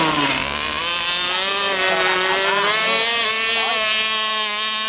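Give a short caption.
Electric radio-controlled speedboat running fast across the water, its motor giving a steady high-pitched whine with many overtones.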